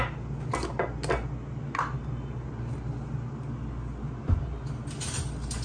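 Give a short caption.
Milk poured from a plastic bottle into the metal milk-frother jug of an Okka Rich Pro coffee machine.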